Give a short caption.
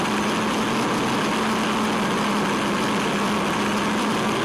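The Tamiya Wild Willy 2 RC truck's electric motor and gearbox run at an even pace, heard close from on board as a constant hum over a steady noisy whir.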